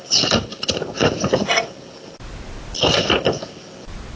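Pages of a paperback book being leafed through and handled: short, soft paper rustles and light knocks in a few clusters, with quiet gaps between.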